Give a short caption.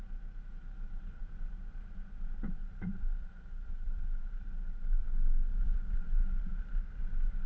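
Pickup truck driving along a rough dirt track towing an off-road camper trailer: a steady low engine and road rumble.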